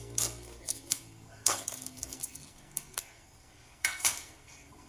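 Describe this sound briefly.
Kitchen tongs clacking and knocking against a wok and the shells of boiled blue crabs as the crabs are turned.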